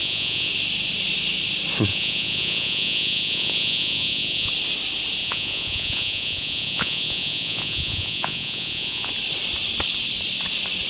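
Steady, high-pitched chorus of insects droning in the plantation. A few faint clicks come through, and one short, sharper sound about one and a half seconds in.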